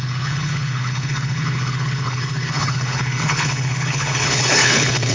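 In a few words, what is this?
locomotive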